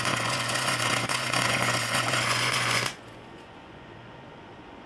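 Wire-feed welder laying a tack weld on an exhaust pipe flange: the arc's steady, loud crackle with a low hum under it, cutting off suddenly about three seconds in, leaving faint room tone.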